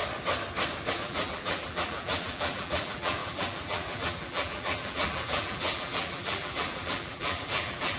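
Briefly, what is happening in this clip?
Peeled raw potato being rubbed up and down a metal box grater.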